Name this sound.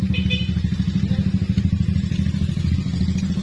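motorcycle engine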